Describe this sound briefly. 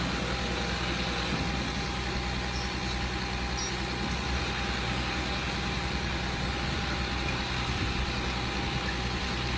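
Truck engine running steadily.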